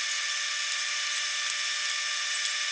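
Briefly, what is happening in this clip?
A steady faint high hiss with a thin whine, broken by a handful of faint light ticks and clicks as the thin aluminium skin sheet is handled.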